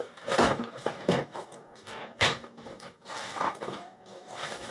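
Cardboard box and plastic insert of a toy package being handled and pulled apart: irregular rustling and clicking, with two sharp snaps, one about half a second in and one a couple of seconds later.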